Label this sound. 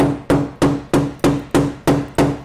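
knockdown hammer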